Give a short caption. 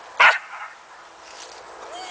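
Samoyed barking at a cat up a tree: sharp barks in bouts of several, with short pauses between the bouts.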